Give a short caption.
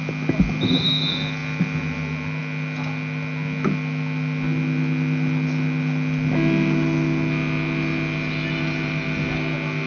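Steady electrical hum from the stage PA and amplifiers.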